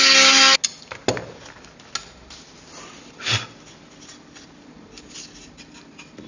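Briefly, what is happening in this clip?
Dremel rotary tool in a router base, running a small router bit to cut a shallow groove in wood for a brass inlay.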